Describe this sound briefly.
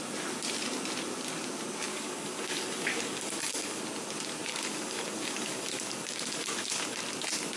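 Plastic zip-top bag crinkling faintly in irregular bursts as it is handled and rubbed from the outside to knead a cornstarch, water and oil mixture inside.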